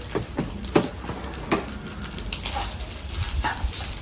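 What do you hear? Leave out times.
Wooden spatula knocking and scraping in a wok of fried rice: a dozen or so sharp, irregular clicks and taps.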